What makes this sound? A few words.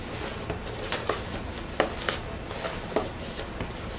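paper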